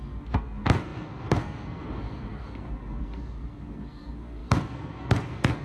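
Aerial fireworks shells bursting: six sharp bangs in two clusters of three, one cluster about half a second in and another about four and a half seconds in, over a steady low background rumble.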